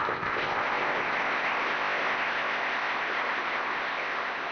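Studio audience applauding: a steady wash of clapping that starts right away and eases off slightly near the end.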